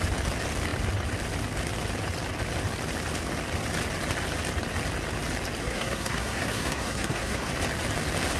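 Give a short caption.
Rain falling steadily into a muddy puddle, an even, unbroken patter of drops splashing on the water.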